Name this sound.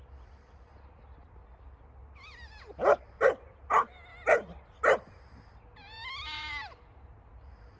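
canine bark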